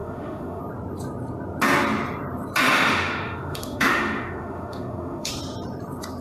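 Masking tape ripped off its roll in three short pulls, about one and a half, two and a half and three and a half seconds in, as it is wound round a thermometer to seal it, with a faint click near the end.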